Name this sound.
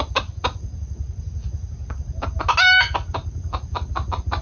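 rooster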